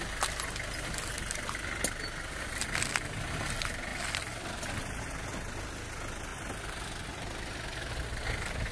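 An SUV's engine running at low revs as it crawls over rocky ground, with occasional short crunches and clicks of stones under the tyres.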